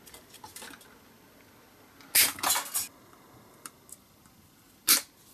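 Pliers and small metal parts clicking and clinking as a tiny wire piece is handled at the bench: a short clattering run of clicks in the middle and a single sharp click near the end.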